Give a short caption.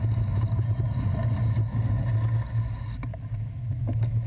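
Steady low rumble of wind and road vibration on a handlebar-mounted GoPro Hero 2 as a bicycle rides down a wet city street, with a few sharp knocks from bumps in the road. Passing traffic adds to the rumble.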